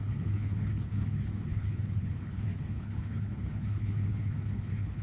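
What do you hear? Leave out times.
Steady cabin drone of a Fokker 50's twin turboprop engines and six-bladed propellers in flight on approach, heard inside the passenger cabin: an even, loud hum with a strong low tone that holds without a change.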